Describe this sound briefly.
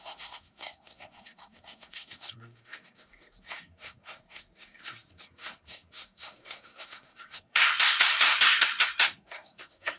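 Hand wire brush scrubbing rust and caked dirt off a small rusty metal part: a rapid scratching of many short strokes, with three louder stretches of fast, continuous scrubbing.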